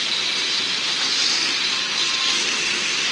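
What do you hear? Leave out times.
Outdoor ambience.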